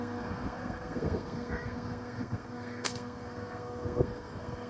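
A steady low mechanical hum, with wind buffeting the microphone in low thumps about a second in and again near the end, and a brief high hiss about three seconds in.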